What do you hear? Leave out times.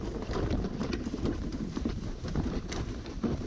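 Rush of wind buffeting the microphone over the steady scraping and rattling of a sled's metal runners gliding fast over packed snow and ice, with frequent small clicks and knocks from the bumps in the track.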